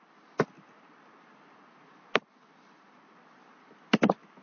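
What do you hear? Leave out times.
Computer keyboard being typed on: irregular keystroke clicks, some in quick runs and some single, with pauses between.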